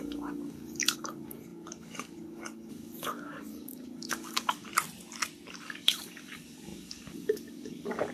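Close-miked mouth sounds of eating soft cream-filled sponge cake: chewing and biting, with many short sharp clicks and wet smacks scattered through, over a steady low hum.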